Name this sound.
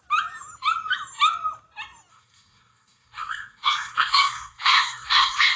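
dog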